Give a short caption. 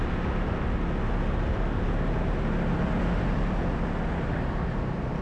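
Steady rumble of a motor vehicle on the road.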